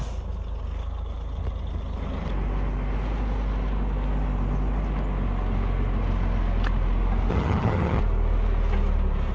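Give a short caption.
Heavy diesel machinery engines running steadily.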